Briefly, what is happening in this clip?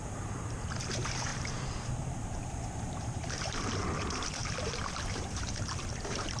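Water splashing in two bouts.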